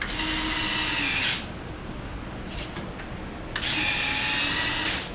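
Electric retractable landing gear of a foam RC model airplane cycling: two bursts of high-pitched small-motor whine, each about a second and a half long, one shortly after the start and one about three and a half seconds in.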